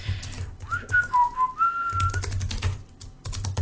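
Keystrokes on a computer keyboard typing code, with a short whistled tune of a few notes about a second in.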